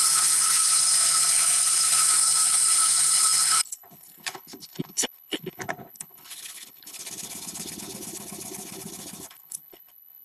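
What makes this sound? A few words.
belt grinder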